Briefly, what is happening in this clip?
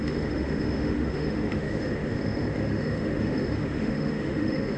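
Crickets chirping at night: a high, evenly pulsing chirp with a fainter steady trill below it, over a low steady hum.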